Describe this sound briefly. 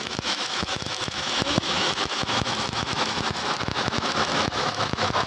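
Stick (shielded metal) arc welding on steel: the arc crackles and sizzles steadily, a dense run of tiny pops, as the electrode burns along the joint.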